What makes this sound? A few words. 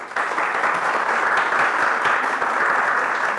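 applause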